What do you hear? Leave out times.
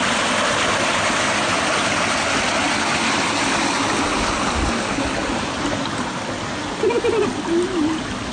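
Small creek cascade, water splashing steadily down stepped rock ledges.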